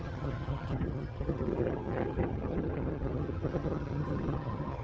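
Wind buffeting the microphone over the dense noise of a street parade crowd. About four and a half seconds in, a long steady whistle note starts.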